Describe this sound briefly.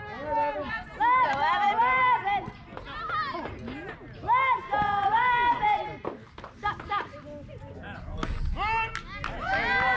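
Raised, high-pitched voices of spectators and players shouting and calling out at a youth baseball game, in several spells.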